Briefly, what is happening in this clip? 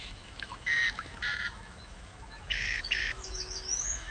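Birds calling around a weedy pond.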